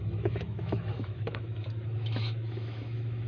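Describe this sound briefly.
Scattered light clicks and taps of refrigerator wiring and connectors being handled, over a steady low hum.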